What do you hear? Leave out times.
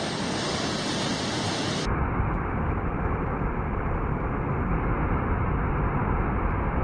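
Waterfall pouring into its pool: a steady rush of water noise.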